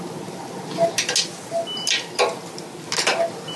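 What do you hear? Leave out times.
Veterinary anaesthesia monitors beeping.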